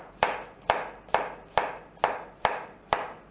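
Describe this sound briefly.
Chef's knife slicing a red onion into thin slices on a cutting board.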